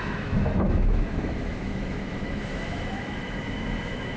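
Inside a Nagoya Municipal Subway 2000-series car with a renewed IGBT VVVF inverter: a heavy thump about a second in, then the inverter's steady high whine over a low running rumble as the train pulls away.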